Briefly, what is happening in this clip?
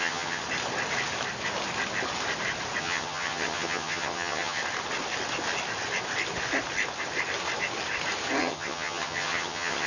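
Fountain jet splashing steadily into a pond, with ducks quacking on and off over it.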